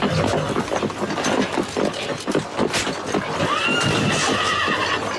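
Horse hooves clip-clopping in a quick, uneven patter as the horse is ridden, with a horse whinnying about three and a half seconds in.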